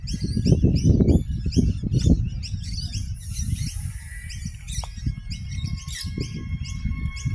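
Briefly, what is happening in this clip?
Birds chirping rapidly and repeatedly over a loud, gusty rumble of wind on the microphone.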